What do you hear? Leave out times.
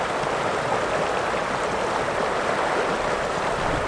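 Steady rushing of a flowing mountain river.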